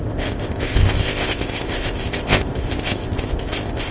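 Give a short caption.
Soft rustling and handling noise from leggings being picked up and shown, with a few faint clicks.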